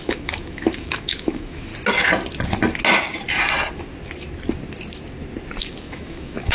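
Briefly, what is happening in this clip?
Eating utensils clicking and scraping against a dish.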